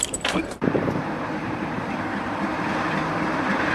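A few sharp clicks and knocks, then from about a second in a train running with a steady rumble and a low hum.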